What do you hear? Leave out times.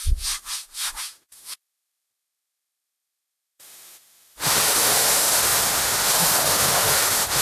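A wet cloth wiped back and forth across a wooden tabletop: a continuous rubbing made of repeated strokes.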